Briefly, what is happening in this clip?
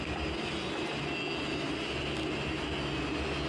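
Steady background drone of room noise, with a few faint clicks from a small screwdriver working the camera's screws.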